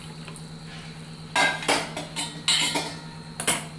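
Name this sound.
spoon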